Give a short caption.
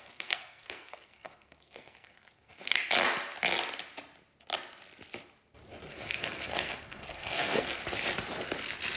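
Plastic packaging, bubble wrap and a thin plastic bag, crinkling and rustling in irregular bursts as it is pulled off a boxed CD player by hand.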